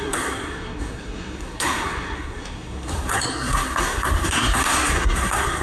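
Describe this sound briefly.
Table tennis rally.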